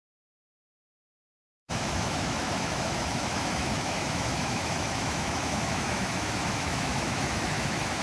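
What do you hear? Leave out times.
Mountain creek rushing and splashing over rocks and logs: a steady rush of water.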